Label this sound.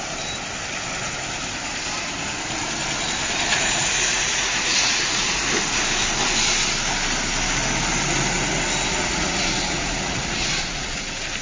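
truck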